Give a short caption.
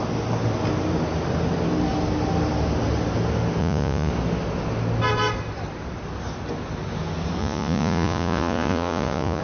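City street traffic: vehicle engines growing louder as they come close and pass.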